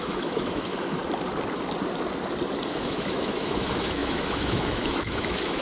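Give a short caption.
Small creek running with a steady rush of water.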